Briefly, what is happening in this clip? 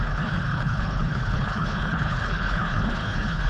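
Steady road noise of a car driving at an even speed, heard from inside the car: tyre and engine rumble with a constant hiss and no changes.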